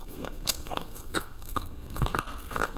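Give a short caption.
Pieces of slate bar being bitten and chewed right at a lapel microphone.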